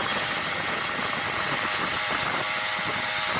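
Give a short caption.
Small 330 grass-cutter engine fitted to a bicycle, running steadily under way with a high, buzzing note.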